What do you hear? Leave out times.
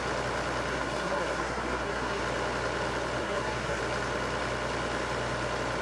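Engine of an Al-Jon Model 400 car logger/baler running steadily at a constant speed, a loud unbroken drone.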